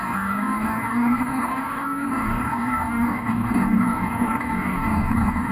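Rallycross car's engine running hard, heard from inside the cockpit. Its pitch climbs, drops about two and a half seconds in at a gear change, and climbs again.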